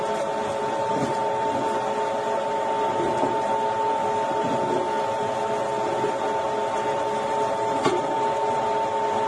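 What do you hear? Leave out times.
Commercial stainless-steel electric meat grinder running steadily, its motor giving a constant whine, while seasoned köfte mince is fed in and pushed out through the grinding plate. A few light knocks sound over it.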